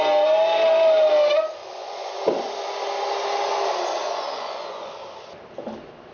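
Power tool running at a steady whine, then cutting into wood for a few seconds. Its pitch falls away as the cut ends.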